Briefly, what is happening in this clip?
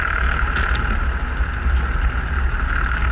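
Underwater sound picked up by a camera on a bottom-trawl net's footrope as the net is towed along the seabed: a steady hiss and low rumble with a constant high hum and scattered faint clicks.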